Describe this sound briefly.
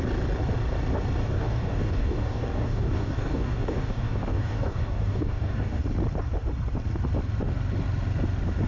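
Wind buffeting the microphone over the steady drone of an AJP PR7 single-cylinder motorcycle cruising along a road, with tyre and road noise.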